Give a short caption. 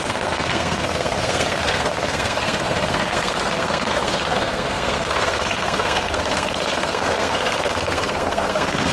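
Sikorsky UH-60 Black Hawk helicopter flying with a Humvee slung beneath it: steady rotor and turbine engine noise that grows louder as it comes closer.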